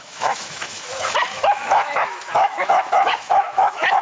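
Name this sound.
dog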